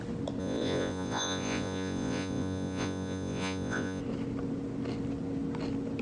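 Light clicks and clinks of a makeup brush and a small gold compact being picked up and handled, with one sharp clack about one and a half seconds in and a smaller tap near four seconds. A faint steady hum runs underneath.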